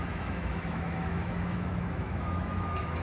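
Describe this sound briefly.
Street traffic with a large vehicle's engine running steadily.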